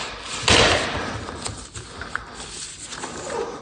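A single sharp knock a little under a second in, then faint handling sounds, as hands set down tools and work a loosened bolt and valve-cover part off a small V-twin mower engine.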